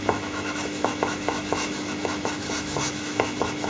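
Pastel pencil drawn across pastel paper sealed with fixative: a string of short, faint, scratchy strokes, a few each second, as fur hairs are laid in.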